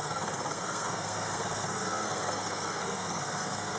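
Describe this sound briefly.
Sikorsky S-61N helicopter running on the ground, its twin turboshaft engines and main and tail rotors turning at a steady pace, with a thin high whine over the broad running noise.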